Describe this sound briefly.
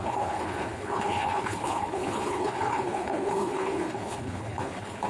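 Long metal spoon stirring milk in a metal pot, with light, irregular clicks and scrapes of the spoon against the pot's sides and bottom.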